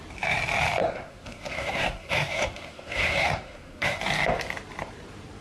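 A knock, then about five short scraping strokes in a row, each about half a second long, like something hard rubbed or scraped across a surface.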